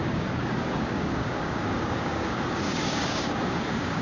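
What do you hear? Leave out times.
DR class 52 2-10-0 steam locomotive rolling slowly past with a steady rumble of wheels and running gear.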